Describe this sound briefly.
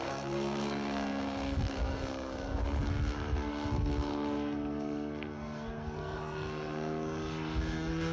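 A Saito 125a single-cylinder four-stroke glow engine swinging a 16x6 APC propeller on an RC Christen Eagle II biplane in flight.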